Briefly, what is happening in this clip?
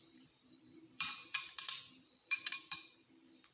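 A spoon clinking against a stemmed dessert glass while jelly is spooned in.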